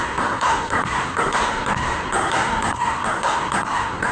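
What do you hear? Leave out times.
Table tennis ball in a continuous counter-hitting rally.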